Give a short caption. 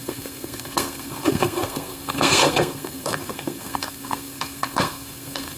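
Scissors cutting through a stiff clear plastic clamshell package, giving irregular sharp snips and clicks with crinkling of the plastic. A faint steady hum runs underneath.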